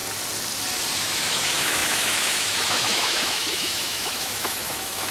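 Heavy rain pouring on a city street, a steady hiss that swells louder in the middle.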